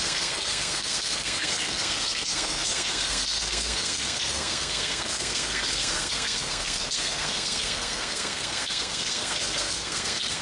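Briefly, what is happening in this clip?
Heavy rain falling on foliage, a dense steady hiss with many individual drops ticking on the leaves close by. It grows slowly quieter as the downpour eases.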